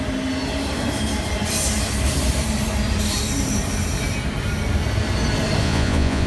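Double-stack intermodal freight train's well cars rolling past close by: a loud, steady rumble of steel wheels on rail with some wheel squeal, and a brief bright hiss about one and a half to two and a half seconds in.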